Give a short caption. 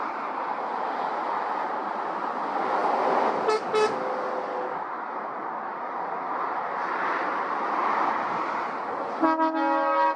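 Lorries and cars passing on a busy main road.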